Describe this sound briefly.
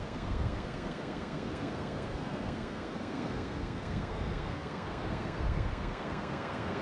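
Shallow river rapids running over rocks, a steady rushing hiss, with wind rumbling on the microphone now and then.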